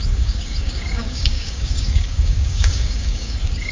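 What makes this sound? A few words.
fish splash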